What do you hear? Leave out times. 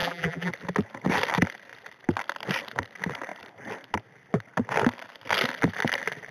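Gravel and rocks up to about 1½ inches being sucked into the steel nozzle of a hand dredge, heard underwater: a dense, irregular clatter of rock striking steel over rushing water.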